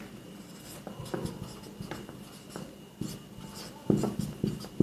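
Marker writing on a whiteboard: short, faint scratching strokes, with a few louder strokes near the end.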